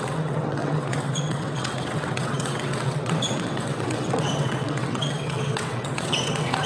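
Table tennis balls clicking off bats and tables in quick rallies at several tables at once, over a steady low hum in the hall.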